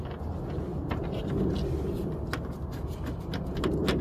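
Irregular light clicks and taps of a socket tool and hands working at the headlight assembly's 10 mm mounting bolts and plastic housing, over a steady low rumble.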